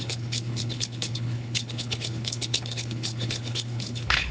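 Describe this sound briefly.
Noodles and vegetables sizzling in a nonstick frying pan as they are stirred.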